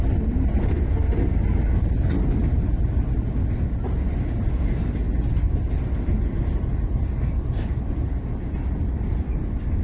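A train of BOXN open-top freight wagons rolling past close by: a steady rumble of steel wheels on the rails, with a few sharp knocks as wheels cross rail joints.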